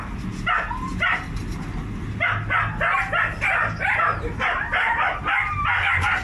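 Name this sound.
dog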